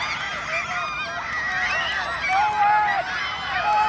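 Many high-pitched voices shouting and shrieking over one another, with no clear words. In the second half, two long, held calls stand out above the rest.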